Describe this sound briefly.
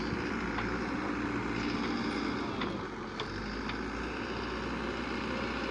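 Engine running steadily.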